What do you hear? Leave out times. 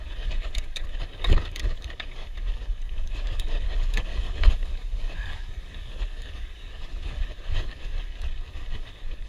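Mountain bike riding down a dirt singletrack: tyres rolling over dirt and rocks, with the bike rattling and knocking over bumps and roots, and wind rumbling on the microphone.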